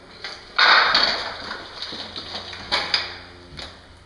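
A sharp knock about a second in that rings briefly in a small bare room, followed by a few lighter knocks and clicks.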